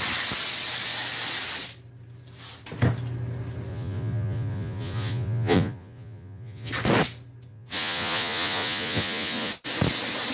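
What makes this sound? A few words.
air blow gun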